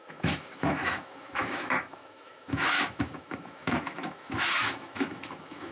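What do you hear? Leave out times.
Cardboard figure box being handled and opened by gloved hands.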